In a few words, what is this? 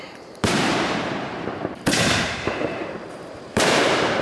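fireworks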